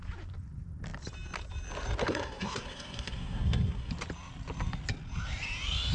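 Electric motor of a Tamiya MF-01X radio-controlled car, running on a 2S LiPo, whining as the car speeds down the road. The whine rises steeply in pitch near the end as the car accelerates.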